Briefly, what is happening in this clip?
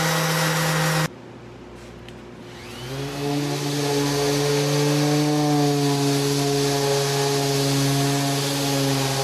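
Random orbital sander with 150-grit paper running on a wooden slab, with the hum of its dust extractor.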